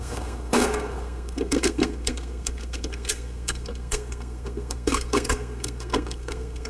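Access cover being wrestled off a Deutz air-cooled inline five-cylinder engine: irregular clicks and knocks as it is worked loose, with one sharp knock just under a second in.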